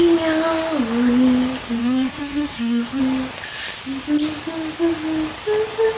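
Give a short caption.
A woman humming a tune softly, in a string of held notes that step up and down.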